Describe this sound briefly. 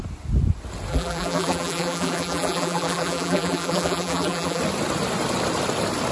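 Shallow stream running over rocks and stones: a steady rush of flowing water.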